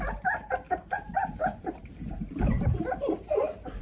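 Four-week-old Australian Labradoodle puppies whimpering and yipping in a quick run of short, high squeaks, about four or five a second, with a louder low bump about two and a half seconds in.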